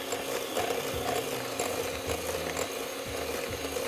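Electric hand mixer running steadily, its twin beaters whisking butter, sugar and egg in a glass bowl.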